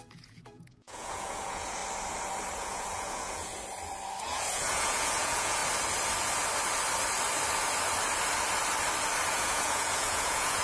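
Hair dryer blowing air over a freshly washed camera circuit board: a steady rushing hiss with a faint motor whine, which gets louder about four and a half seconds in.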